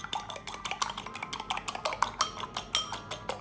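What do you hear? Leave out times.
Metal fork beating eggs in a small ceramic bowl.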